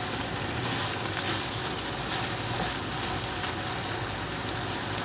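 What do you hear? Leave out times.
Yardlong beans and ground pork sizzling in a frying pan while being stirred with a wooden spatula.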